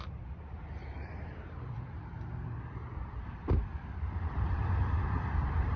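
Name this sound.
traffic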